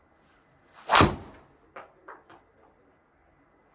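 A golf driver strikes a teed ball with one sharp, loud crack about a second in, hit in the middle of the clubface. A few faint ticks follow.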